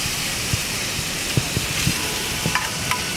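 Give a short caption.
Water poured onto a hot street-food griddle around frying egg masala, hissing and sizzling steadily as it flashes to steam.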